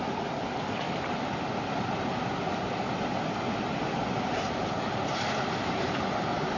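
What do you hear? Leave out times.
Shallow rocky stream rushing steadily over riffles, with a few short splashes and knocks as someone wades through the current.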